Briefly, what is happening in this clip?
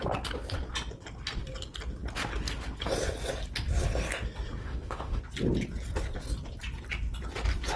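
People chewing and eating tteokbokki with chopsticks from paper cups: quiet mouth sounds with many small scattered clicks and smacks.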